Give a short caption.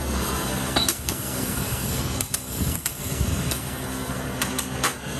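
Engine of a truck-mounted crane running steadily.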